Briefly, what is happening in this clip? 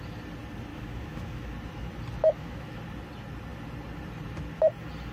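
Garmin GPS navigator's touchscreen beeping as it is tapped: five short, identical single-pitch beeps, irregularly spaced, each one confirming a touch as the map is zoomed and scrolled. A low steady hum sits underneath.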